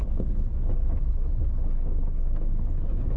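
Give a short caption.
Off-road SUV's engine running at low speed on a steep rocky trail, with tyres crunching over loose stones and the body knocking, heard from inside the cabin.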